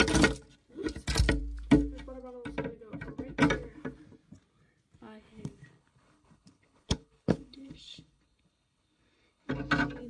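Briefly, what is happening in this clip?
Talking mixed with close handling noise: bedding rustling and bumping right against the phone's microphone.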